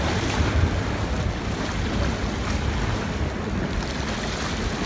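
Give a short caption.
Wind buffeting the microphone, heard as a steady low rumble over the wash of calm sea water along a rocky shore.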